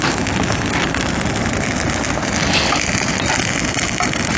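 A brush bonfire crackling, with scattered sharp pops over a steady noise.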